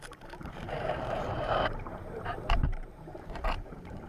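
Muffled underwater sound picked up through a GoPro's waterproof housing: a scuba diver's exhaled bubbles rush past for about a second, then a single loud low thump near the end.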